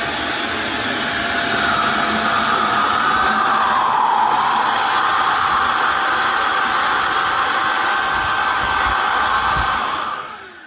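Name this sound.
air duster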